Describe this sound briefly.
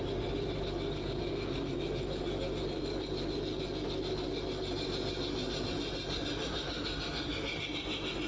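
Large-scale (G gauge) model trains running along the track, wheels rolling over the rails under a steady electric motor hum.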